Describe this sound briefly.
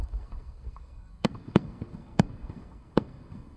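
Fireworks going off.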